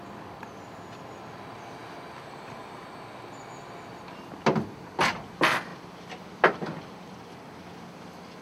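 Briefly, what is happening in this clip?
Low steady background hum.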